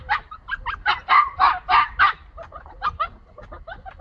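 Pomsky puppy barking in a rapid string of short, high-pitched yaps, wanting to be let out through the gate. The barks turn softer after about two and a half seconds.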